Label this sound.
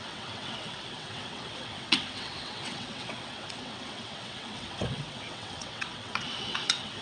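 spoon stirring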